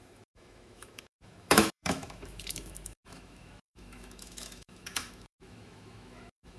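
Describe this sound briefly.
Kitchen handling sounds: scattered knocks and clicks from a small pot on a ceramic hob, the hob's control knob being turned and quail eggs going into the pot of water.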